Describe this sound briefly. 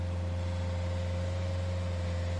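Rayco Super RG50 stump grinder's engine running steadily, a strong low hum with a thin steady whine above it, as the machine drives across the ground.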